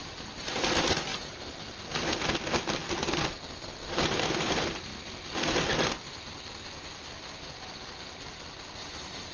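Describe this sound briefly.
Lego Technic electric motors driving plastic gears as the platform tilts and turns the model car, a steady mechanical whirring with a ratcheting edge.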